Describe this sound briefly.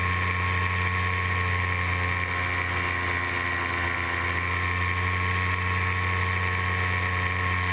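Paramotor engine and propeller running steadily in flight.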